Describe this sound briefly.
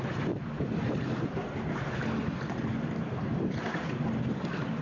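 Strong wind buffeting the microphone, a steady rushing rumble without a break.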